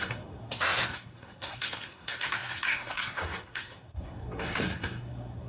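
Crinkling and rustling of an MRE tortilla pouch being handled as a tortilla is pulled out: a run of short crackles, the loudest about half a second in.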